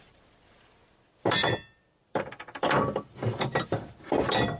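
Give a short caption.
Metal parts being handled by hand.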